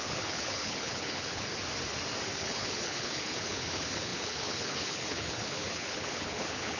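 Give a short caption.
Waterfall: the steady rush of water cascading down a rock face.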